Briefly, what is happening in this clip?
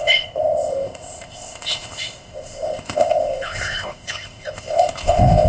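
Black-winged stilts bathing in a small concrete pool, splashing and flapping their wings.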